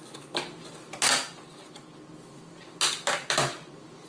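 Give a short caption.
Plastic keyboard bezel of a Dell Inspiron 9300 laptop being pried up, its clips snapping loose: a light click.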